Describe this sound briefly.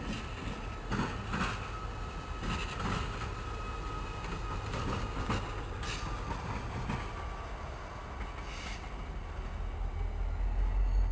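EMD F40PH-2 diesel locomotives running light past at close range, their two-stroke EMD 645 diesels giving a steady low rumble with a thin steady whine.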